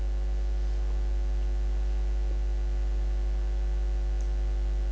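Steady low electrical hum with evenly spaced overtones, and a couple of faint high ticks near the end.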